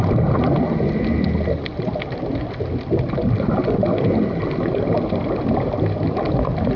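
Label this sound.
scuba bubbles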